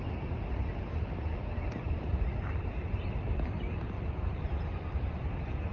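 Outdoor city ambience: a steady low rumble of distant traffic, with a few faint brief sounds on top.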